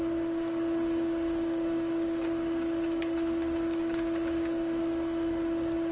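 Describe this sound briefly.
A steady, unwavering single-pitched tone with a fainter overtone above it, held without a break.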